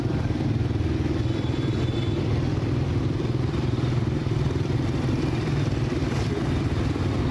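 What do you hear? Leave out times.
Motorcycle engine running steadily while riding, a continuous low drone with road noise.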